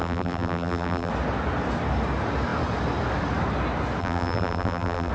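Steady city traffic noise: a continuous low rumble of road vehicles with no single event standing out.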